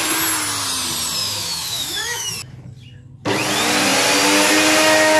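Corded electric drill running down, its whine falling in pitch. After a short break, an electric plunge router starts up, its whine rising in pitch and then settling into a steady run.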